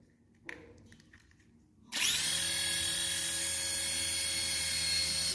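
Exceed toy RC helicopter's small electric motor and twin rotors spinning up about two seconds in and running with a steady high whine, then switched off and winding down near the end.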